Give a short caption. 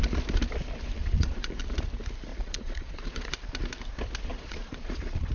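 Mountain bike rolling down a dirt singletrack: a low rumble from the tyres on the ground with many sharp clicks and rattles from the bike over bumps.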